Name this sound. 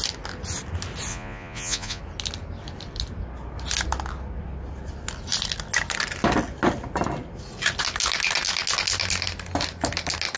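spray can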